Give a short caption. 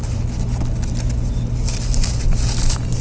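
Dry, powdery reformed chunks being snapped and crumbled between bare hands.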